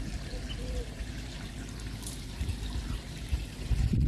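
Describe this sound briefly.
Koi pond water trickling faintly and steadily.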